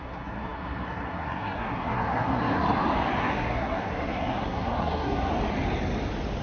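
A road vehicle passing, its tyre and engine noise swelling to a peak about three seconds in and then slowly fading, over a steady low traffic rumble.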